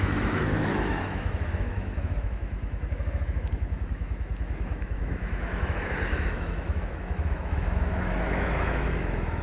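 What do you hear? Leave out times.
A Honda Verza motorcycle's engine runs steadily while it is ridden along a street, under wind on the microphone, with other traffic swelling past several times. The owner says the bike runs on thick Mesran B diesel engine oil, which he says makes it sound smooth.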